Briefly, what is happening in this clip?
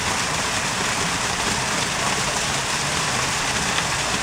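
Steady rushing of water running over rocks in a mini-golf water feature's shallow artificial stream, with a faint low hum underneath.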